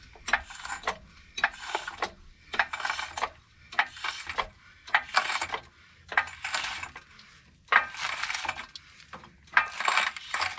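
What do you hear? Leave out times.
Vehicle jack being pumped by hand to lift the truck.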